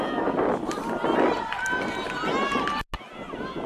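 Many voices of soccer players and sideline spectators shouting and calling out at once on the field. The sound cuts out for a moment about three seconds in.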